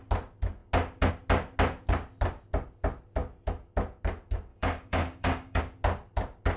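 Wooden meat mallet pounding a raw chicken breast through cling film on a wooden chopping board to flatten it. A steady run of blows, about three a second.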